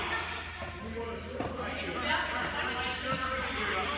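Voices talking and calling across a large indoor tennis hall, with a couple of short knocks from tennis balls being hit or bouncing, over a steady low hum.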